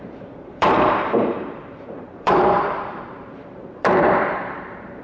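Axe chopping into the side of a log, notching it for hand hewing: three heavy strikes about a second and a half apart, each ringing on in the echo of a large room.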